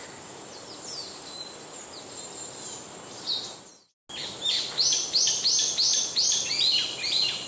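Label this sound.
bird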